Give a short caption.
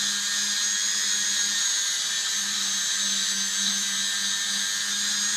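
Dremel rotary tool running at speed with a small wire brush, scouring a steel socket to clean it. A steady high whine that dips slightly in pitch a few times as the brush bears on the metal.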